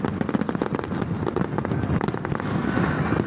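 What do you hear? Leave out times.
Large aerial fireworks display: a dense, continuous barrage of shell bursts and crackle with no let-up, and a few brief swells of brighter crackling.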